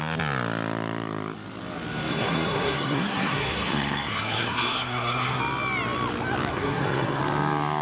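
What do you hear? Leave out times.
Pit bikes racing by on a dirt track, their small single-cylinder engines revving up and down.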